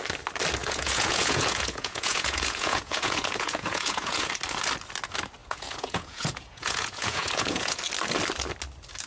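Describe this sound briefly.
Plastic food packaging crinkling and tearing as it is worked open by hand, in long bursts of rustling with short pauses.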